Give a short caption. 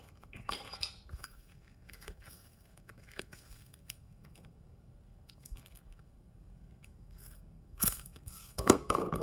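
Small plastic slime containers being handled and opened by hand: a series of sharp plastic clicks and short scraping rustles, separated by quiet gaps.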